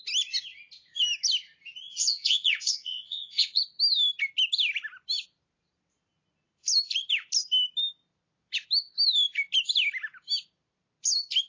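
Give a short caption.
Oriental magpie-robin (kacer) singing.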